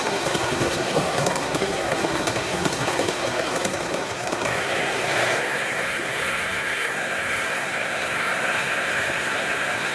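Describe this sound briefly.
HO scale model train running on its track, with a steady motor whir and wheel noise on the rails.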